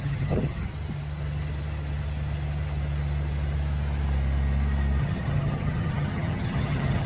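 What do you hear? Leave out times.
Komatsu D20P bulldozer's diesel engine running steadily.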